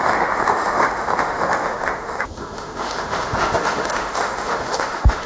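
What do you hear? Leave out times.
Audience applauding, a steady patter of clapping.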